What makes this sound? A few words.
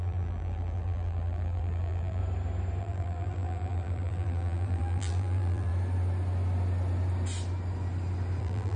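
diesel locomotive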